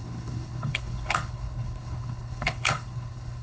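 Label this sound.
laptop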